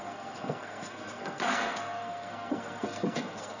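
A short scrape about one and a half seconds in, then a few light clicks, as gloved hands handle an ignition coil and its plastic connector on the engine.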